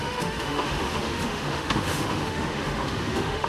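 Load of rock and dirt sliding and clattering out of a raised dump truck bed, many stones knocking together, over the low rumble of the truck.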